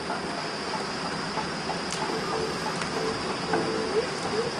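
Steady high-pitched insect drone over an even hiss of outdoor noise, with a few faint short pitched sounds in the second half and a couple of soft clicks.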